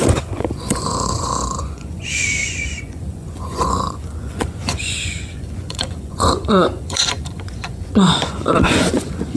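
A person imitating snoring with a few slow, breathy snores, along with a few sharp clicks of plastic Lego pieces being handled.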